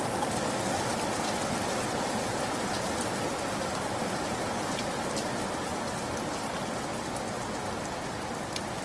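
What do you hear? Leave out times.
Steady rain falling, a constant even hiss with a few sharp drop clicks here and there.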